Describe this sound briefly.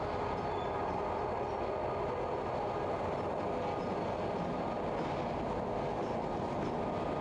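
GT22 diesel-electric locomotive hauling a short train, approaching the station and rolling past close by: a steady loud rumble of engine and wheels on rails.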